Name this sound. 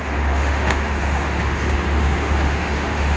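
wind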